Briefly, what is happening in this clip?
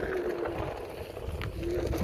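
Onewheel electric board riding over a dirt trail.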